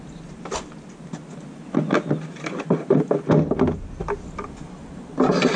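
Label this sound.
water faucet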